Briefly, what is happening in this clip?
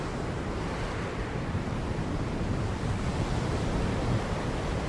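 Sea surf washing on a shore with a moderate wind: a steady, even rush of noise that swells and eases only slightly.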